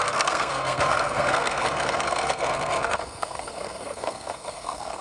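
Plastic wheels of toy cars rolling over rough concrete as they are pushed by hand, a steady grinding noise. About three seconds in it drops to a quieter rolling with light clicks as a toy quad bike is pushed.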